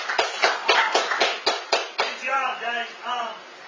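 Hand clapping, quick and uneven at about five claps a second, stopping a little over two seconds in. A short shouted voice follows, about a second long.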